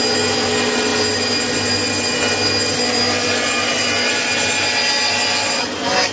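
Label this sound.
table saw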